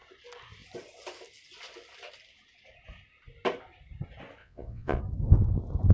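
A plastic shopping bag rustling and crinkling as it is rummaged through, with a sharp click a little past halfway. In the last two seconds loud close bumps and knocks drown it out.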